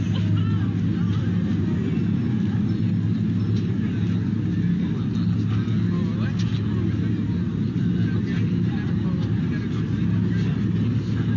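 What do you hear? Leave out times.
Phone-recorded audio of a crowded outdoor gathering, played back from a social-media reel: voices in a crowd over a loud, heavy low rumble.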